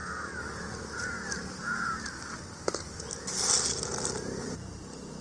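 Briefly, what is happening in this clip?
Water poured from a steel pot into an aluminium pressure cooker.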